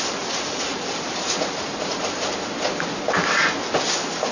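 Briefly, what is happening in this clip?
Norwegian Forest cat biting, chewing and licking an apple held in her paws.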